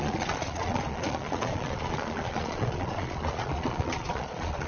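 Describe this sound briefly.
Heavy rain falling outside, a steady even hiss with faint scattered ticks.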